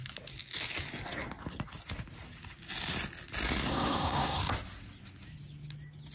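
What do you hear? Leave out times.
Subscription-box packaging being torn open by hand: small rustles and clicks.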